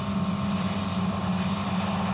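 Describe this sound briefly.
Airbrush spraying black primer.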